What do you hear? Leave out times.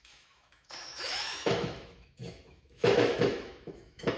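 Cordless drill/driver running on a riding-mower deck's blade spindle, driving its bolts.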